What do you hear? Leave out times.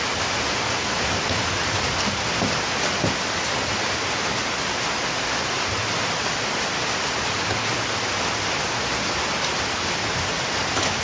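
Steady, even hiss with scattered small clicks and taps from a screwdriver and plastic parts as a smart lamp speaker's base is screwed and fitted back on.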